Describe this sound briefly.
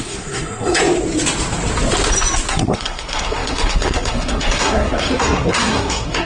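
Domestic pigeons cooing in a loft, with repeated low wavering calls.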